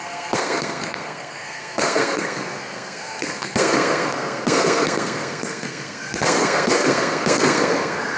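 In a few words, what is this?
fireworks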